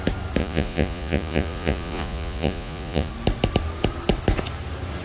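A stylus tapping and clicking on a tablet screen as words are handwritten: a faint, irregular run of short clicks, a few a second and quickening in the second half, over a low steady hum.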